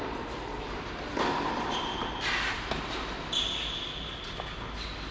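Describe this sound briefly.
Tennis rally.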